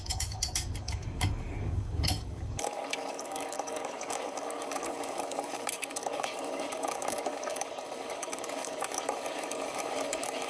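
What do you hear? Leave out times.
Light metallic clicks and scrapes of a small hex key and screws being worked out of a scooter hub motor's brake disc, over a steady hum.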